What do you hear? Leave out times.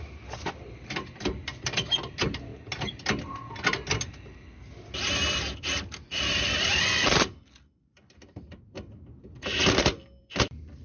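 Ratchet wrench clicking while the suspension bolts of the rear trailing arm are tightened.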